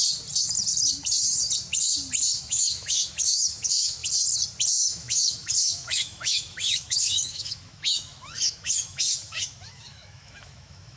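A baby macaque screaming in distress, shrill cries repeated about three times a second, some sliding down in pitch, stopping about nine and a half seconds in.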